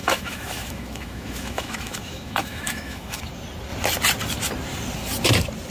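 Books and a plastic laundry basket being handled: a few light taps, one sharp thump about five and a half seconds in, then steady rustling and scraping as hands rummage inside the basket.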